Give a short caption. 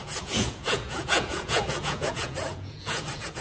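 Hand saw cutting through impregnated pine with quick, rapid strokes.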